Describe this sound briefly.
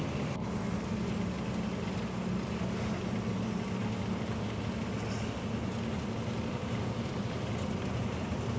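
A vehicle driving at steady speed on a highway: a constant low engine and road drone with tyre and wind noise, unchanged throughout.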